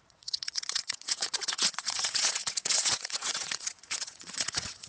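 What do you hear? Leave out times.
A foil trading-card pack wrapper being torn open and crinkled.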